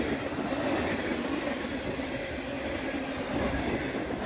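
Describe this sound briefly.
Freight cars of a long mixed freight train rolling past: a steady rumble of steel wheels on rail, with repeated clacking as the wheels cross rail joints.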